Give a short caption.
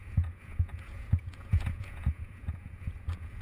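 Skis sliding over snow, a steady scraping hiss, with wind rumbling and knocking on the helmet camera's microphone over bumps.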